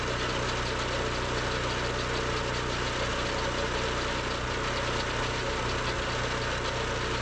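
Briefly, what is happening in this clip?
An engine running steadily at idle, unchanging throughout, with no sawing heard.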